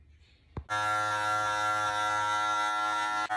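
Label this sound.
hair clippers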